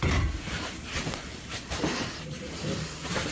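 A loud thump just after the start, then scattered soft knocks and rustles: someone walking across a carpeted room and through a doorway with a handheld phone camera, which picks up handling noise.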